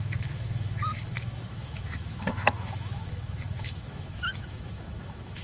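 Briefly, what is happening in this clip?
Outdoor ambience.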